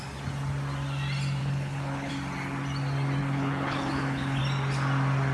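Birds chirping in short high calls over a steady low hum.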